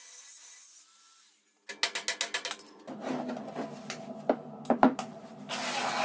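Old steel car shock absorbers handled on a plywood workbench. After a faint hiss, a quick rattling run of clicks comes about one and a half seconds in, then a few sharp metal-on-wood knocks as they are set down, and a scraping slide near the end, over a low steady hum.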